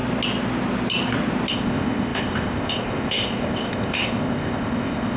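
A steel table knife and spoon clinking and scraping against a ceramic plate as an aloe vera leaf is cut and its gel scooped: about eight sharp, irregular clinks. A low steady hum runs underneath.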